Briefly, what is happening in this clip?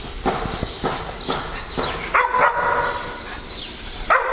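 Small dogs barking.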